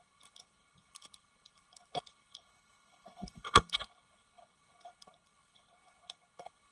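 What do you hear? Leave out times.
Underwater sound picked up through a camera's dive housing on the seafloor: sparse, faint crackling clicks of the reef over a faint steady hum.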